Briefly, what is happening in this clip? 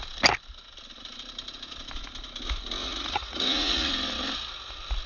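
Racing engine revving up and down hard, with wind rumble on the microphone.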